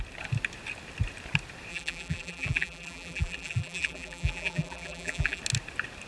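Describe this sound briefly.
Underwater noise picked up by a camera below the surface.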